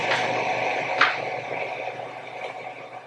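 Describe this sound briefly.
Steady low hum and hiss with a few short clicks or taps.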